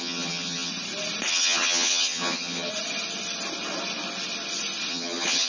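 Gas welding torch hissing steadily while a filler rod is melted into an exhaust pipe joint. Two sharp pops, about a second in and near the end, with a louder rush of hiss for under a second after the first.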